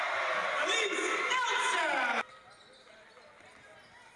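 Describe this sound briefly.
Women's basketball game in an arena.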